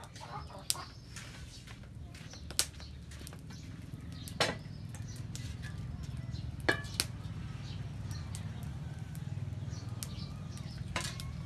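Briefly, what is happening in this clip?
Wood fire crackling in a clay stove over a steady low rumble. Scattered sharp knocks and clatters come from a metal pot being handled and set on the stove. Faint bird calls sound in the background.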